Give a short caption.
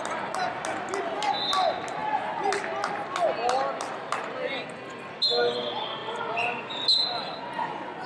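Busy wrestling tournament hall with a constant hubbub of voices from many mats.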